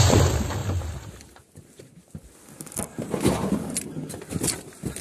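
A shoulder-fired grenade launcher fires: one loud blast at the very start, its rumble dying away over about a second and a half. About two and a half seconds in comes a stretch of irregular clattering and scraping noise.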